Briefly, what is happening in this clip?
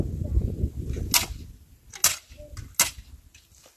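Sharp clicks of a flat metal blade striking stone, five in all, over the scraping rustle of gravel.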